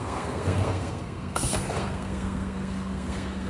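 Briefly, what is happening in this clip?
M&R Stryker automatic screen printing press running.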